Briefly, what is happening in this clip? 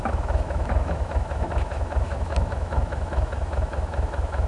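Engine of a homemade tractor idling steadily, with an even, rapid chugging beat.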